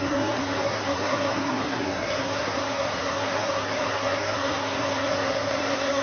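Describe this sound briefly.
A large engine running steadily with a constant hum.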